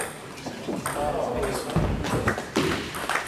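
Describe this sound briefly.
Table tennis rally: the ball clicking sharply off the bats and the table, again and again at an uneven pace, with voices talking in the hall.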